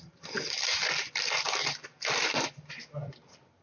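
A trading card pack wrapper being torn open and crinkled, in three short bursts of rustling starting about half a second in.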